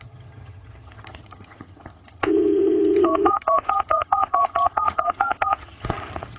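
A telephone dial tone for about a second, then a quick run of about fourteen touch-tone keypress beeps, as when a number is dialled. A sharp click follows near the end.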